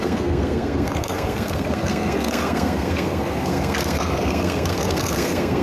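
Plastic wrapping crinkling and rustling in irregular crackles as hands pull it off a taped parcel, over a steady low rumble.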